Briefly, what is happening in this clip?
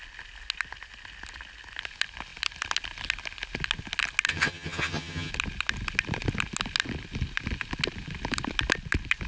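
Rain falling on open water.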